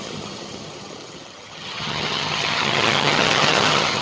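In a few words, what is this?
waves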